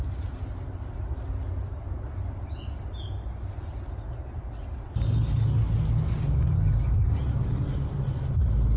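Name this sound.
outdoor ambience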